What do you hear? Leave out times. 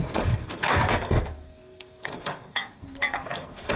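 Wooden high chair being assembled, its parts knocking and clattering together.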